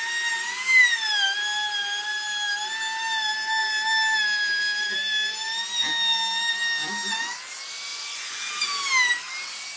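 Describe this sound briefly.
Electric hand-held power tools sanding wood, with a high-pitched motor whine.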